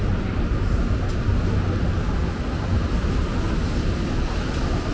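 Steady low rumble of city traffic under a light hiss of rain, with no single event standing out.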